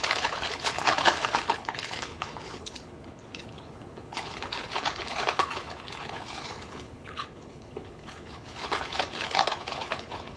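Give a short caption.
Dry Lucky Charms cereal and marshmallows crunched and chewed in several bouts.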